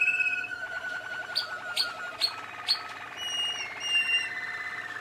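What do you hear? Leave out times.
Young Malinois Waterslager canaries singing: long rolling trills and whistled notes.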